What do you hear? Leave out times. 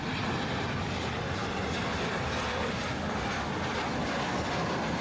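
Boeing 777-300ER's GE90 turbofans on final approach: a loud, steady jet engine noise with a whine that slowly falls in pitch as the aircraft passes.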